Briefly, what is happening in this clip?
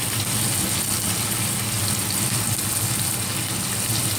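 Fish fillets frying in oil with garlic, chili and black-bean chili sauce in a pan: a steady sizzle.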